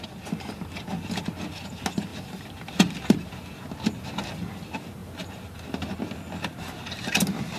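Light clicks, taps and rustling as a rear-view mirror is held and shifted against the underside of a golf cart roof, with two sharper clicks about three seconds in and another near the end.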